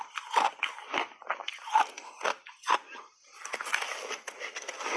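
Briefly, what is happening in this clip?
Shaved ice crunching close to the mouth.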